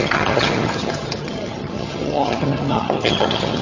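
Table tennis ball being struck by rackets and bouncing on the table in a rally: sharp, irregular clicks, with voices and hall noise behind.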